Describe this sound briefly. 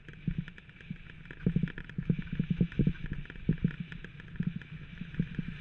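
Rockrider 520S mountain bike rolling fast down a gravel track: a steady rumble with dense, irregular rattles and knocks as it jolts over the stones.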